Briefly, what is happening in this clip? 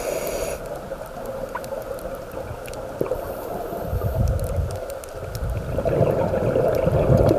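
Scuba diver breathing through a regulator, recorded underwater.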